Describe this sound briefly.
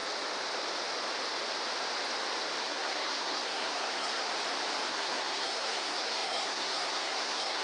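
Shallow river rushing over a stony bed in small rapids, a steady, unbroken rush of water.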